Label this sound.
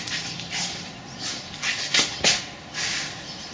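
footsteps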